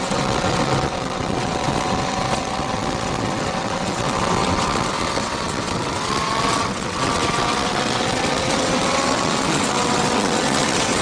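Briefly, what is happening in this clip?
Honda CBR600F2 inline-four engine under way on a moving motorcycle, heard through heavy wind rush on the microphone.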